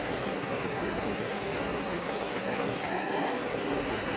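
Fast-flowing brown floodwater from a flash flood rushing down a street in a strong current, making a steady rushing sound.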